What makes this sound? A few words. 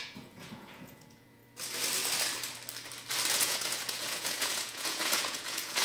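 plastic packaging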